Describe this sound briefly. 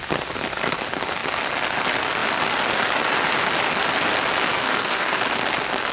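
Heavy rain, a downpour, falling on a paved footpath and the surrounding trees and grass: a dense, steady hiss of drops with scattered louder drips.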